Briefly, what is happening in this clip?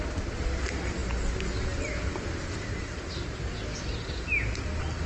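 Pruning snips cutting thin serut twigs: a few sharp snips.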